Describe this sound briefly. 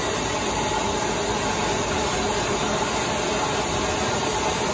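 Flatbed vinyl stencil cutter running, dominated by the steady rushing noise of its 1/2 HP vacuum hold-down pump, even and unbroken throughout.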